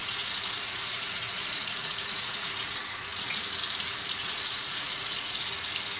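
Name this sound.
water tap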